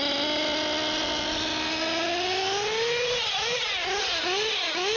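Modified LRP .32X Spec 4 two-stroke nitro engine with a Novarossi tuned pipe, freshly started and still cold. It runs with its pitch creeping slowly upward, then from about three seconds in it is blipped, revving up and down about twice a second. It is tuned rich while it warms up.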